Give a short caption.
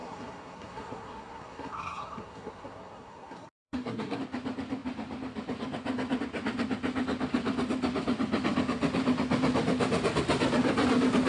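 Narrow-gauge steam train running past, its wheels and carriages clattering.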